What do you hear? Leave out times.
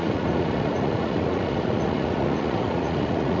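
Cabin noise inside an MCI J4500 coach with its Detroit Diesel DD13 engine and Allison automatic, slowing off a highway ramp.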